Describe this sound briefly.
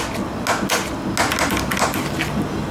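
Plastic handlebar switches on a KTM 350 EXC-F clicking as they are pressed and flicked over and over: the horn button and the turn-signal switch. The clicks are sharp and irregular, some in quick pairs, with no horn sounding.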